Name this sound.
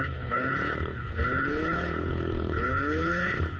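dirt bike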